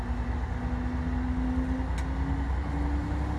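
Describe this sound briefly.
City bus heard from inside at the driver's end.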